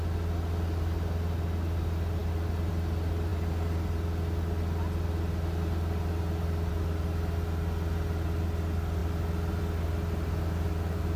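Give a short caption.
Robin DR400 light aircraft's piston engine and propeller running steadily in cruise flight, heard from inside the cockpit as a constant low drone.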